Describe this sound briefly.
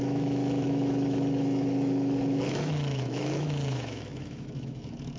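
1959 Corvette Stingray Racer's V8 idling.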